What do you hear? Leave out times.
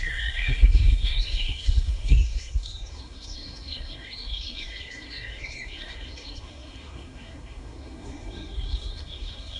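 Dawn chorus: many birds singing and chirping at once.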